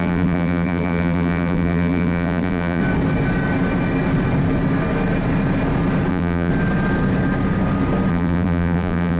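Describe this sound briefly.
Diesel railcar running along the line with a steady engine and running drone.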